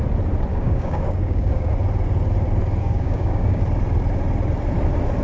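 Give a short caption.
Steady low rumble of road and wind noise from a vehicle driving along a busy road, with passing traffic.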